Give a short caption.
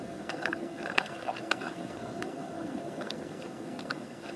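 A steady engine hum in the background, with scattered sharp knocks and rustles from fish being worked out of a cast net on the grass.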